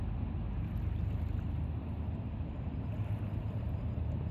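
Push boat's diesel engines running with a steady low drone as the push convoy moves along the river, under a continuous hiss.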